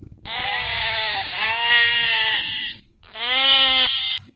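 Goat bleating twice: one long, quavering bleat, then a shorter one.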